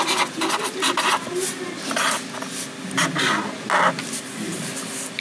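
Pen writing on paper: a series of short, separate scratchy strokes as words are written out by hand.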